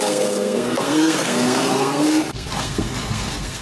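A vehicle engine revving, its pitch rising twice and cutting off about two and a half seconds in. Sharp knocks land at the start and about a second in.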